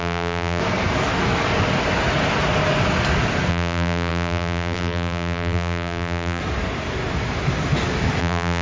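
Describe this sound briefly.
A train running on the rails: a continuous rumble with scattered light clicks and a faint whine at times.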